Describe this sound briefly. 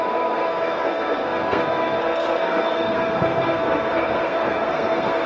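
Horn of an approaching railroad snowplow train sounding a series of blasts: three longer ones, the third the longest and loudest.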